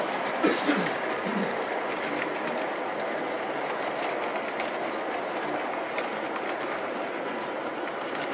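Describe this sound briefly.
O scale model passenger train running on two-rail track: a steady rumble of metal wheels rolling over the rails and joints.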